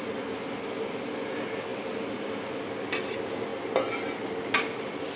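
Steady hiss of a large wok cooking on the stove, with four sharp metal clinks and scrapes from about two and a half seconds in as a spoon scrapes thick sauce out of a metal pot.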